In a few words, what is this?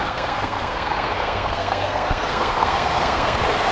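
fire hydrant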